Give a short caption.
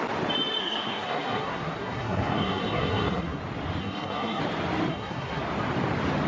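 Heavy city road traffic with buses running past, a steady loud din, broken by several short vehicle horn toots.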